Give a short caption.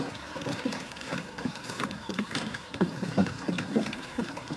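Irregular footsteps and light knocks on a wooden deck as people walk over and wooden garden chairs are moved and sat in.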